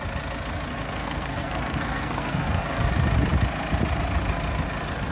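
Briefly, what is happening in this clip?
Backhoe loader's diesel engine idling steadily. Several louder noisy bursts pass over it.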